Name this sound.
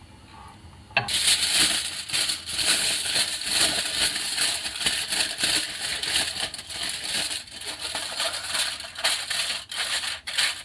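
aluminium foil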